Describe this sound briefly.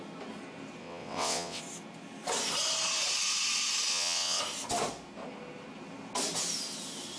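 CNC machining centre with a rotary fourth-axis indexer working a brass part.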